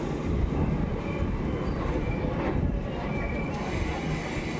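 The 22388 Black Diamond Express passenger train running on the rails with a steady rumble, with a few short, faint, high-pitched squeals from the wheels.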